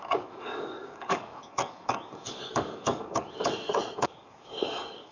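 Kitchen knife chopping fresh parsley on a plastic cutting board: about ten faint, irregular knocks of the blade striking the board.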